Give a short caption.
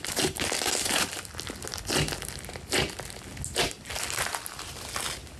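Hands kneading, pressing and stretching a thick slime with clay mixed in, giving crackling, popping clicks.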